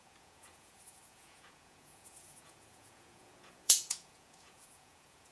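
Two ferrite ring magnets from a microwave magnetron snapping together: one sharp, loud clack about two-thirds of the way in, with a smaller second click just after as they settle. Faint handling clicks around it.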